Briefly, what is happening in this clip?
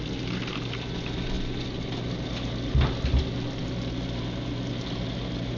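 Chili simmering in a saucepan on an electric stove, a steady bubbling hiss.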